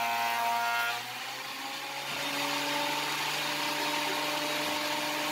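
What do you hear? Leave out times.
WEN benchtop thickness planer cutting a pine board: the motor runs steadily at a lowered, loaded pitch while the board feeds through the cutterhead.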